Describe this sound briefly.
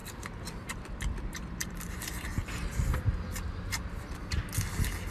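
Close-up eating of a cooked swimming crab: shell cracking, sucking and chewing, heard as many small sharp clicks scattered throughout. Under them runs a low steady rumble.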